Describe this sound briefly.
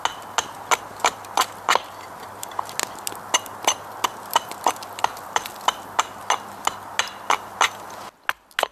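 Small axe chopping and shaving a piece of wood into a spatula, the blade biting into the wood against a chopping block.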